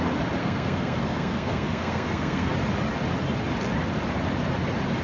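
Steady rush of churning water in a log flume ride's channel as a boat glides through it.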